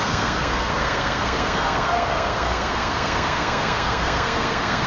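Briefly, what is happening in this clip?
Indoor water park ambience: a steady rush of flowing and splashing water with the echoing din of many voices in a large hall.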